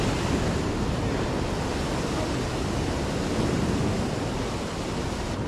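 Ocean swell breaking against a rock ledge and washing off it as white water, a steady loud rushing.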